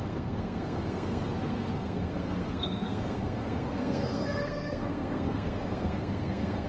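Steady rumble of a Stockholm metro train running through the station, with a brief high squeal about four seconds in.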